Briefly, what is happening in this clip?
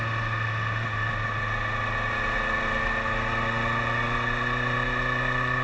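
BMW K1300S inline-four engine running steadily at cruising speed, heard from the rider's position.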